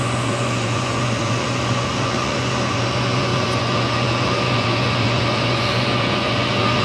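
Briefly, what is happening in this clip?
Steady hum of a large machine shop's ventilation and air handling, with a strong low drone and a few faint steady tones above it. The machine tools themselves stand idle.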